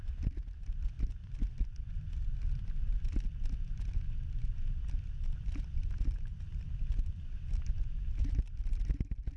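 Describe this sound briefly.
Wind buffeting the microphone of a camera on a mountain bike riding fast downhill, with a steady crunch and rattle of tyres over a gravel track and many small clicks from stones and the bike's parts.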